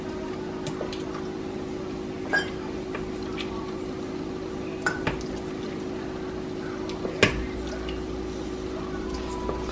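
Sliced peaches in syrup being stirred in a stainless steel pot: faint wet stirring with a few light clinks and taps against the pot, over a steady low hum.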